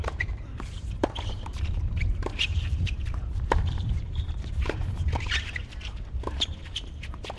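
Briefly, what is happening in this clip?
Tennis ball bouncing on an outdoor hard court and being struck by rackets as a doubles point begins, with players' shoes tapping and scuffing. Scattered sharp taps sound over a low steady rumble.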